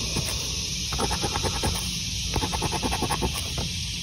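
A coin scraping the coating off a lottery scratch-off ticket: rapid back-and-forth strokes in short bouts with brief pauses between them.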